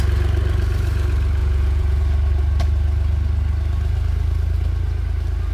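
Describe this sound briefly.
An engine running steadily at a constant speed, a low even drone, with a few faint knocks from spade work in the soil.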